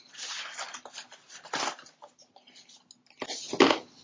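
Paper word slips rustling and being handled as one is picked from a pile on the table, in short irregular crinkles and clicks, with a louder rustle about three and a half seconds in.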